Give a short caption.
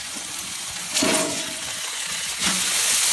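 Beef burger patty sizzling on a flat-top griddle.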